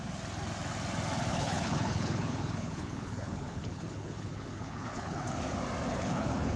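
Steady rumble of passing motor traffic, swelling about a second in and again near the end, after the sound briefly drops out at the start.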